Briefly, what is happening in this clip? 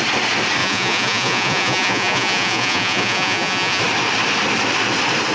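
Stone-crushing plant running: jaw crushers breaking rock as it is fed in, a steady, dense clatter and rattle of stone with the machinery's hum underneath.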